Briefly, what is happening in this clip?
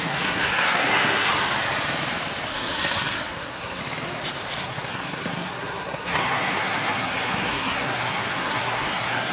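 Outdoor background of traffic noise.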